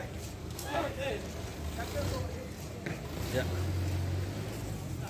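Voices talking in the background over a low engine rumble that swells about one and a half seconds in and again near the middle.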